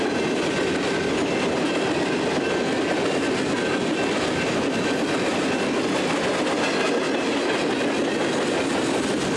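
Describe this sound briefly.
Empty covered grain hopper cars of a freight train rolling past at speed: a loud, steady rumble and clatter of steel wheels on rail, with a faint steady high ring over it.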